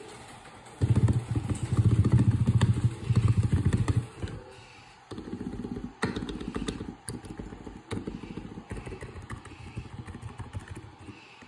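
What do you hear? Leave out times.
Keys of a lubed Razer Huntsman Mini keyboard typed and mashed fast, a dense clatter of key strikes.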